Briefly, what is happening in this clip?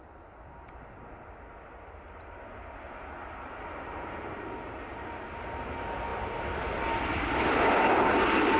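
Boeing 787-9 Dreamliner jet airliner passing close by.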